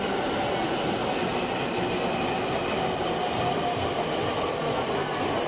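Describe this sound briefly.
E653 series electric train running past along the station platform: a steady rumble of wheels and running gear, with a few faint steady tones over it and a hollow echo from the station roof.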